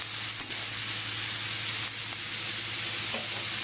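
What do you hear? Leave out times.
Chopped flat beans (sem) sizzling in hot oil in a kadhai, stirred and turned over with a spatula that scrapes the pan now and then. A steady low hum runs underneath.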